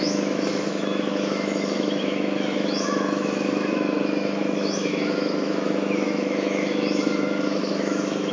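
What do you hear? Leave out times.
Outdoor ambience.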